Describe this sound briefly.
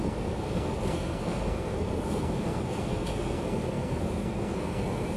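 Enclosed autorack freight cars rolling past at speed: the steady, loud noise of steel wheels running over the rails.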